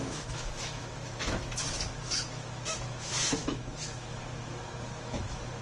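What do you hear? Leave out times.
Scattered knocks and scrapes of a bathtub being lifted and handled over a mortar bed, over a steady low hum.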